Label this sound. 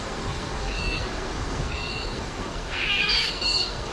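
bird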